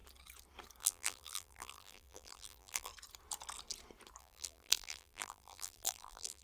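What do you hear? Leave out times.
Bubblegum being chewed close up.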